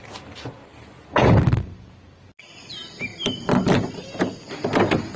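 A car door shuts with a heavy thunk about a second in. After a short pause, a key clicks and rattles in a car door lock, with faint bird chirps.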